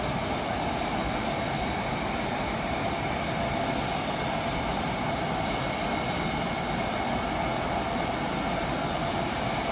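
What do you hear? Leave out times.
Turbofan engines of Black Eagles KAI T-50B jets running at low ground power while one taxis: a steady high-pitched whine over a low rumble.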